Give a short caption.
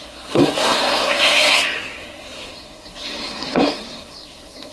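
Chef's knife slicing a peeled eggplant lengthwise on a cutting board: a scattering of sharp knocks as the blade meets the board.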